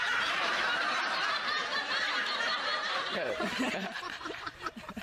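Loud laughter that dies away over the last couple of seconds.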